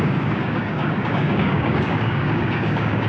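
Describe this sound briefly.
Train of coal hopper wagons rolling past close by, a steady sound of steel wheels running over the rails.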